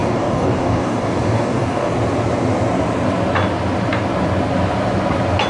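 Chili-paste broth boiling hard in a stainless steel wok just after hot water went in: a steady bubbling hiss. Three sharp clicks come in the second half, the last the loudest.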